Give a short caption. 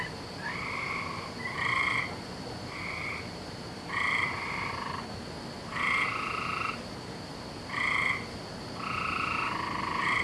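Frogs croaking in a chorus.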